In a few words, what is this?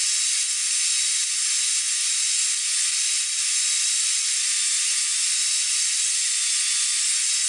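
table saw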